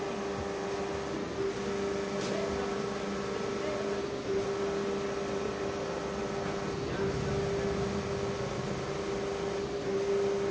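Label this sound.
machinery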